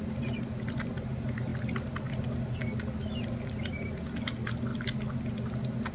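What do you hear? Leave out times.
Young fox squirrel nibbling and chewing a chunk of melon held in its paws: a fast, irregular run of small wet clicks, over a steady low hum.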